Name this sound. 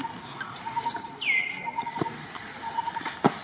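monkey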